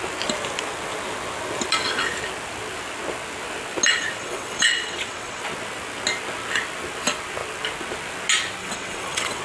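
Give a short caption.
Metal spoon and fork clinking and scraping against a ceramic plate while eating, in scattered short clicks.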